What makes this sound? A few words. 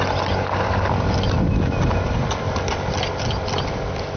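engine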